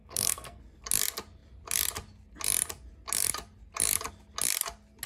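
Ratchet wrench worked back and forth on the forcing bolt of a harmonic balancer puller, a short burst of ratchet clicks about every three-quarters of a second, as the crank pulley is drawn off a 5.3 LS engine.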